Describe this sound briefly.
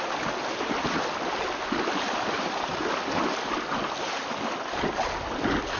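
Steady rush and splash of whitewater through small river rapids, heard close up from an inflatable boat riding through them.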